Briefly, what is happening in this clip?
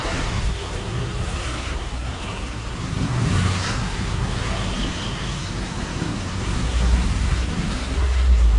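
Street traffic noise, a steady hum of passing road vehicles.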